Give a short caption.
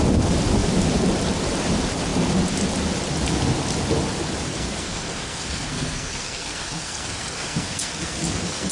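Rain and thunder: steady rain hiss fades in.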